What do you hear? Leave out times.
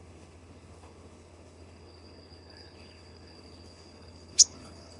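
Olive-backed sunbird calling: two short sharp notes.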